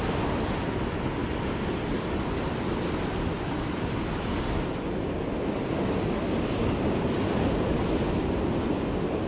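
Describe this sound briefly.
Ocean surf breaking and washing over shore rocks in a steady rush, with wind on the microphone.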